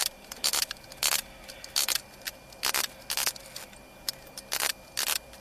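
Short scraping strokes, irregular at about one or two a second, as lozine (vulcanised fibre) corner trim, stuck on with neoprene leather glue, is pressed and rubbed down along the edges of an old trunk's lid.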